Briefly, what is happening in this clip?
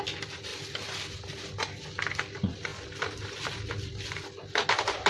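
Plastic stock of an airsoft AK47 replica being fitted onto its receiver by hand: scattered light clicks and knocks of plastic parts.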